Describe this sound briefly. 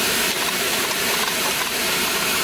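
Steady hiss and hum of a forge running, while a red-hot saw-steel knife blade is quenched in a pipe of oil, hissing as the oil flares up.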